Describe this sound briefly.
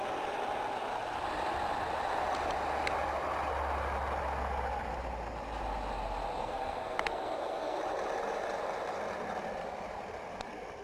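Ferris O gauge electric model train running on its track.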